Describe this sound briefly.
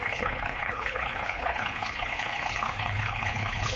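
Storm wind and rain noise on the chase vehicle, a steady rushing hiss over a low rumble.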